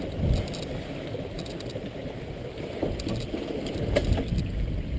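Cross-country mountain bike rolling over a wooden footbridge and down a dirt singletrack, heard from an onboard camera: steady tyre and wind rumble with light rattles and clicks from the bike, and a sharper knock about four seconds in.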